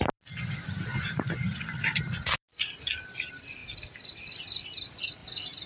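Insects chirring in a steady, rapidly pulsing high trill from about three seconds in. Before that, a sharp click, a stretch of low rumbling handling noise, and two brief dropouts in the sound.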